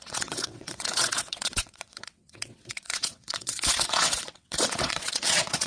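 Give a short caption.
Foil trading-card pack wrapper crinkling and tearing as it is handled and opened by hand, in bursts with a few brief pauses.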